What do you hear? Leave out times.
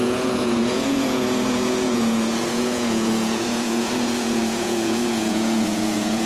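Turbocharged diesel engine of a John Deere Light Pro Stock pulling tractor running flat out under heavy load as it drags the weight sled, its pitch held high and wavering slightly.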